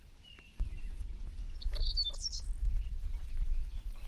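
Small birds chirping and giving short whistles, with a low rumbling noise that comes in suddenly about a second in and is the loudest thing heard.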